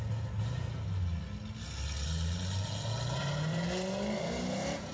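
A car engine revving as the car accelerates away, its pitch climbing steadily for about three seconds before it lets off about four and a half seconds in.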